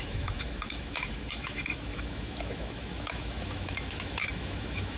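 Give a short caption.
A metal spoon clinking and scraping against a glass bowl of thick açaí.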